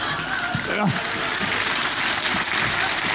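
Theatre audience applauding, the clapping filling in and growing about halfway through, with one short rising voice a little over half a second in.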